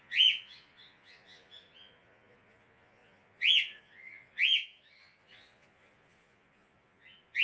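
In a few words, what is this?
budgerigar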